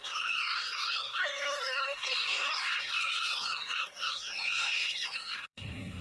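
A flock of gulls calling: many short, rapid, overlapping cries, several a second, with a few longer drawn-out calls among them. Near the end the calls cut off sharply and a low hum takes over.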